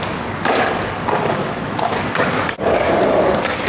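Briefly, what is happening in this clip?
Skateboard wheels rolling on concrete, with repeated sharp clacks of the board popping and landing.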